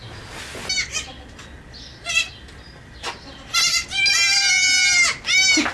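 Baby goats (kids) bleating in high, wavering calls while being carried: a few short bleats, then one long call about four seconds in, the loudest, and another just before the end.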